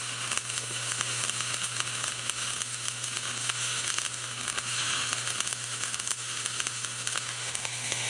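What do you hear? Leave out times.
Stick (shielded metal arc) welding with a 1/8-inch 7018 low-hydrogen electrode at about 135 amps DC positive: the arc crackles and sizzles steadily, the sound of a short, close arc laying a root pass.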